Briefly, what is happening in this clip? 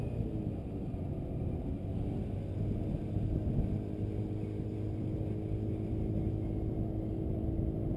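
Motor scooter's engine droning as it rides along, over a rumble of wind on the microphone.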